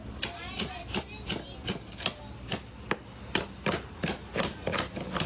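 Steady hammer blows on a chisel, about three strikes a second, chiselling rotted wood out of the base of a porch column.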